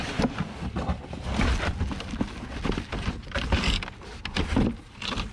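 Clear plastic bag crinkling and cardboard box rustling and scraping as a chainsaw in its bag is lifted out of the packaging: irregular crackles and rubs throughout, with several sharper knocks.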